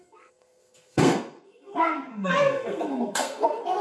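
After a hush, a balloon pops with a loud bang about a second in, and young children's voices cry out in falling tones. A second sharp crack comes about three seconds in.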